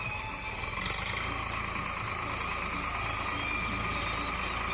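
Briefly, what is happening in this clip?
Tractor diesel engines running as a Swaraj tractor drives up a dirt track.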